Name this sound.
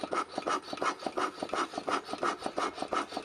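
bellows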